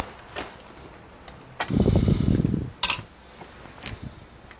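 Handling noise at a repair bench: a loud, low rustle of clothing brushing close to the microphone about two seconds in, with a few light clicks and taps as a power lead and plug are handled.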